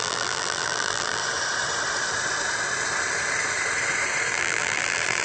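Commercial espresso machine's steam wand hissing steadily, its tone slowly rising, then cutting off abruptly at the end.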